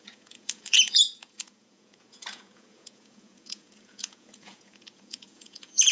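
Rosy-faced lovebirds pecking and cracking seed among sprouts in a plastic food bowl: scattered small clicks and crunches. A short high squeak comes about a second in, and another at the very end.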